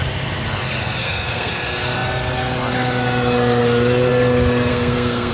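Electric motor and propeller of a HobbyKing Yak-11 radio-controlled model plane in flight: a steady humming drone with a high hiss that swells a little past the middle.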